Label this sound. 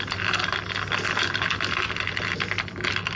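ice in glass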